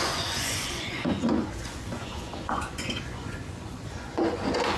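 Glass baby food jar with a metal lid being handled and opened at a table: a short scraping hiss, then a few glass and metal clinks and knocks.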